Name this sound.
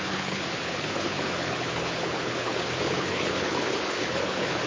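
SUV in mud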